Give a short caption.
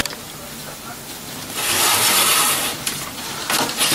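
Light handling noises from hands working on a CRT television's main circuit board and its wire connectors: scattered sharp clicks and soft rustling.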